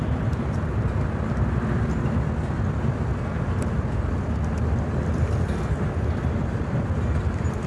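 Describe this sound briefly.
Steady low rumbling outdoor background noise.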